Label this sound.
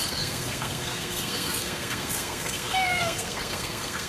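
monkey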